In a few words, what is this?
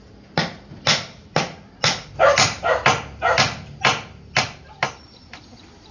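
dog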